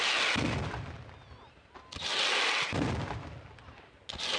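Bolognese battery fireworks firing from the ground: three loud volleys about two seconds apart, each a sudden crack with a hissing, rumbling tail that fades away.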